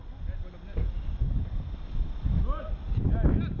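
Wind buffeting the camera microphone as a low rumble, with distant shouting voices near the end.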